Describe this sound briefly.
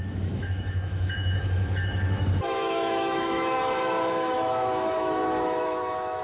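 Air horn of an approaching BNSF diesel locomotive sounding over the low rumble of the diesel engines.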